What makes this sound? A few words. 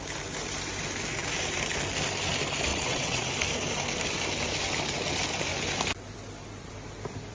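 river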